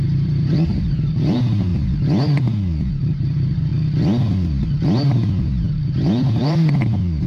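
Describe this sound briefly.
Yamaha XSR900's three-cylinder engine through a Termignoni exhaust, revved with repeated quick throttle blips, each rising and falling back. The blips run close together and build to a longer rev.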